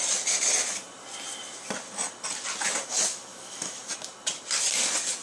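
Folding knife slitting the packing tape along a cardboard box's seam, with scraping and crackling of tape and cardboard in short bursts, then the box flaps pulled apart with a loud cardboard scrape about five seconds in.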